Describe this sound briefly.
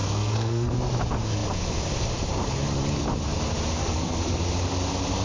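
Car engine humming with steady wind and road noise, heard from inside the car; the engine's hum drifts slightly in pitch, and a few sharp taps stand out.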